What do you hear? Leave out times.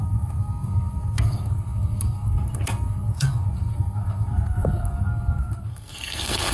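Meat sizzling as it fries in hot fat in a cast-iron pot over a wood fire.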